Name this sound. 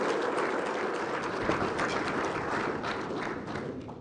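applause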